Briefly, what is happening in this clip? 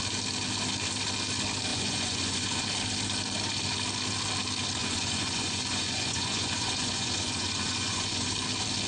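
Aquarium water and aeration bubbling, a steady, even hiss with a low steady hum underneath.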